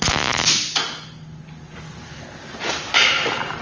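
MIG welding arc tacking a steel rod joint: a loud crackling burst lasting under half a second. A faint click follows, then two shorter sharp snaps about three seconds in that fade away.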